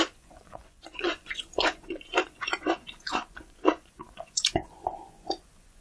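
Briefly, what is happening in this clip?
Close-miked chewing of grilled eel.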